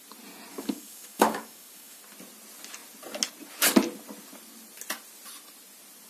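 Unpacking noises: cardboard packing inserts scraping and rustling as they are pulled out, with a few knocks and clicks as the plastic pressure-washer housing is handled. The loudest knock comes about three and a half seconds in.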